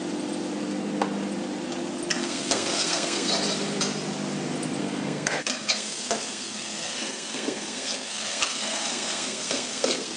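Paneer and spice stuffing frying in oil in a metal kadhai while a slotted steel spoon stirs and scrapes it: a steady sizzle with the spoon clicking against the pan now and then. The sizzle grows louder about two seconds in, once the stirring gets going. This is the stuffing being lightly roasted (bhuna).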